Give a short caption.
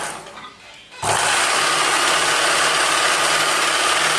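Ralson sewing machine stitching a seam in runs.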